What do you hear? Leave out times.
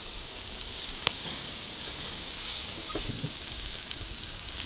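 Scotch fillet steaks sizzling on a grill grate over a wood fire, a steady hiss broken by a few sharp clicks of metal tongs and crackles from the fire.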